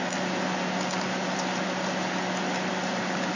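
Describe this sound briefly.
A dog eating dry kibble from a stainless steel bowl, with faint irregular crunches and clicks, over a louder steady mechanical hum.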